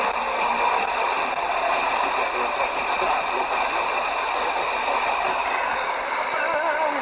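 Tecsun PL-310 portable receiver on a weak, fading sporadic-E FM signal in the OIRT band: mostly hiss, with only faint traces of the broadcast left. About five seconds in, a short burst of noise comes as the radio is retuned, followed by a wavering tone near the end.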